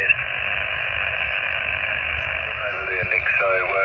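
Receiver hiss from a Yaesu portable HF transceiver's speaker, tuned to lower sideband on the 40-metre band. A single-sideband voice comes up out of the noise near the end.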